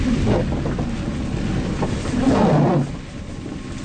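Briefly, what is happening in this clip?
Cabin noise of a MAN Lion's City CNG city bus driving on a wet road: its natural-gas engine and tyre noise run steadily.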